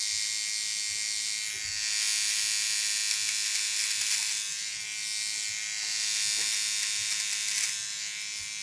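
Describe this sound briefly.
Philips OneBlade electric trimmer, fitted with its 5 mm comb, buzzing steadily as it trims a beard. A high hiss swells and drops back several times as the blade is drawn through the hair.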